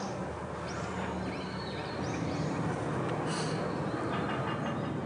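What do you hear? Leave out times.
Small birds giving short, high chirps in scattered clusters, over a steady low background rumble.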